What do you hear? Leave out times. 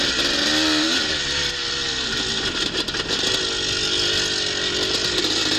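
Onboard sound of a twinshock motocross bike racing: the engine revs rise and fall over and over as the rider accelerates and backs off, over heavy wind rush on the microphone.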